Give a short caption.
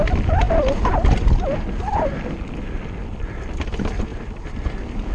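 Mountain bike running fast down a dirt trail, heard from a handlebar camera: a heavy rumble of wind on the microphone and tyres on dirt, with frequent knocks and rattles from the bike over roots and bumps.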